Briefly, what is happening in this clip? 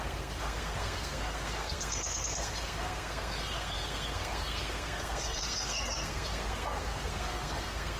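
Birds calling over a steady outdoor hiss.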